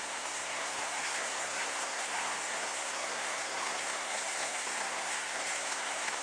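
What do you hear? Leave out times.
Water pouring over a low concrete weir into a pool, a steady rushing hiss of falling and splashing water.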